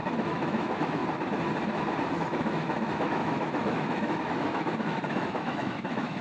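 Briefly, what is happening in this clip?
A KRL electric commuter train passing close by, its wheels running on the rails.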